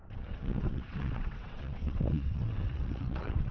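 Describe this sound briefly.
Wind rumbling on an action camera's microphone, over mountain bike tyres rolling on gravel and dirt.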